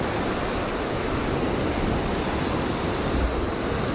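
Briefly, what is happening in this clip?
Ocean surf breaking and washing over coastal rocks: a loud, steady rush of water.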